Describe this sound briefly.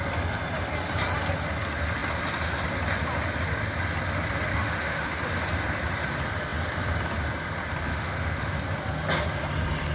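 Steady low outdoor rumble of wind buffeting the microphone.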